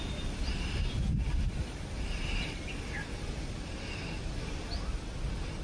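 Outdoor ambience: a low rumble on the microphone with a thump about one and a half seconds in, and a few faint, short bird chirps.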